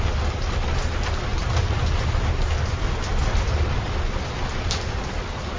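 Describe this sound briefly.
Steady heavy rain, with single drops ticking sharply through it. Underneath runs a low rumble of distant thunder that swells a few times.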